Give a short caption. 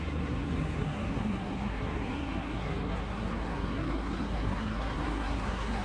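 Isuzu tractor truck's diesel engine idling steadily.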